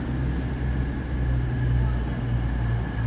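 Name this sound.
train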